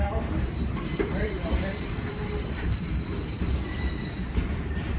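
Passenger train rolling along the track with a steady low rumble, its wheel flanges squealing in a thin, high, steady tone for about three seconds, then briefly at a lower pitch.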